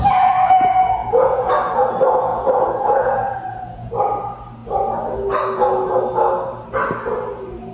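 Several dogs barking and yelping in a shelter kennel, in about five drawn-out, overlapping bouts.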